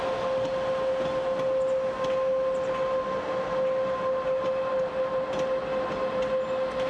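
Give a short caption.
Train running on the rails: a steady loud rumble with a held, high whine over it and light scattered clicks.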